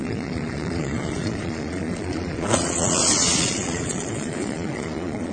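Ocean surf washing in over rocks and sand, with wind on the microphone. A louder hiss of rushing water starts suddenly about two and a half seconds in and lasts about a second.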